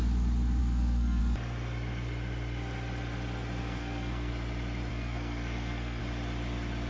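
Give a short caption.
Kubota LX2610 compact tractor's three-cylinder diesel engine running steadily while it works a grapple loader.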